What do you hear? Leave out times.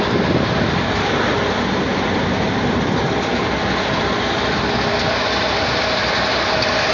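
Engine-driven machinery running steadily.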